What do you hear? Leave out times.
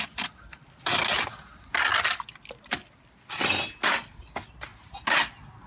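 Steel brick trowel spreading wet mortar along a brick course: short, irregular scrapes and knocks of the blade through the mortar and against the bricks as the bed is laid and furrowed for full joints.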